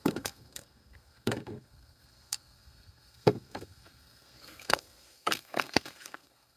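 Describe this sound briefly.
Pliers prying at the metal clasps of a plywood shipping crate: irregular metal clicks, clanks and knocks.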